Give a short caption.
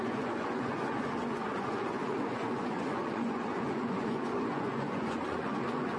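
Miniature train running steadily along its track: a loud, continuous rumble of the train and its wheels on the rails with a faint steady hum under it.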